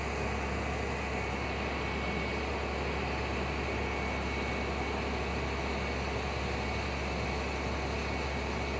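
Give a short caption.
The truck's 10.8-litre six-cylinder diesel engine runs steadily while it powers the Terex Hi-Ranger aerial boom as the boom raises. A steady high whine sits over the engine sound.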